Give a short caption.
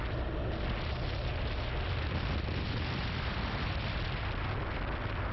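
A vehicle on the move.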